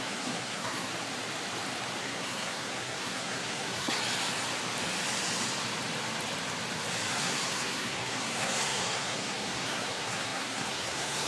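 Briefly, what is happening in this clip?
Steady hiss of rain and floodwater running across a flooded parking lot.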